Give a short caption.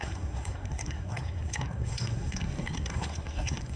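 Yellow Labrador licking melting ice cream from a cup held to its mouth.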